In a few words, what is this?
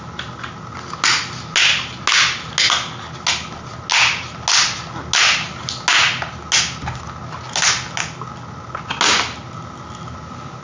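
plastic lid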